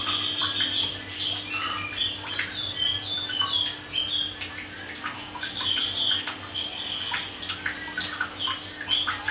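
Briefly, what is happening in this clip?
Male Javan grey-throated white-eye (opior jawa) singing in a cage: repeated bursts of short, high chirps and twitters, with a few light clicks between them.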